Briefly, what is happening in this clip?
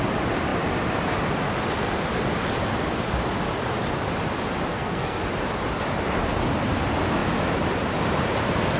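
Sea surf washing steadily, with wind blowing on the microphone.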